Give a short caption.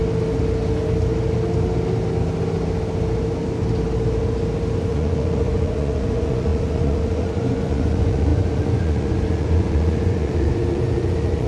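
Seibu 2000 series electric train running, heard from inside the car. Its motor and gear whine rises in pitch as the train picks up speed, over a low rumble of wheels on rail and a steady tone.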